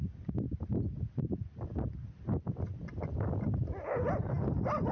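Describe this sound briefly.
Several stray dogs barking on and off in a confrontation.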